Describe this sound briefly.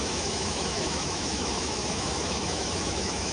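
Steady, unchanging rush of a mountain stream, with a constant high hiss above it.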